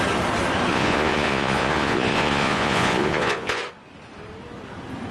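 Steady street background noise. About three and a half seconds in there is a sharp clack, and after it the sound drops much quieter.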